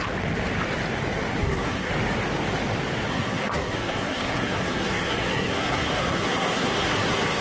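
Steady rushing of a shallow, stony river flowing nearby, slowly swelling a little, with a couple of short clicks, the sharpest about three and a half seconds in.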